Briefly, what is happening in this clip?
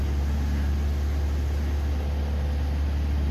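Cessna 152's four-cylinder Lycoming O-235 engine and propeller droning steadily, heard inside the cockpit on final approach.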